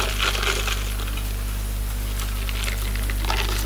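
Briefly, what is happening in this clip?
A coloring pen scribbling back and forth on paper in two long stretches.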